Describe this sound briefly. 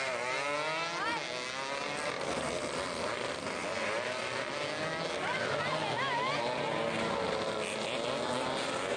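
Several small racing motorcycles running hard past the spectators, their engines revving up and dropping back again and again with each gear change, the rising and falling engine notes overlapping as bikes pass.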